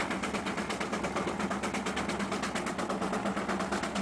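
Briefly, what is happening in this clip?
Old farm tractor's engine working hard under a plow load, its exhaust a rapid, steady popping over a low drone.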